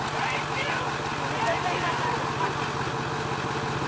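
An engine idling steadily, with faint voices in the background.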